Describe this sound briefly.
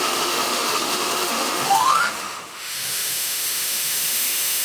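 Many glass marbles rolling and clattering together down marble-run tracks of wood and plastic, a dense rattle.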